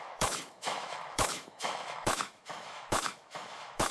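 Semi-automatic pistol fired in a steady string of five shots, a little under a second apart, each with a short echo.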